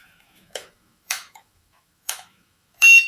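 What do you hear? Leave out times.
Eachine E10C mini quadcopter and its controller.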